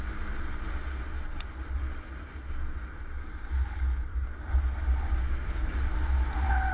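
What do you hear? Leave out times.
2001 Cadillac Seville's Northstar V8 revving up and easing off through an autocross course of cones, over a heavy low rumble of wind on an outside-mounted microphone.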